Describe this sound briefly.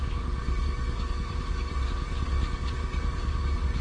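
A steady low mechanical hum and rumble with a few constant tones, unchanging throughout.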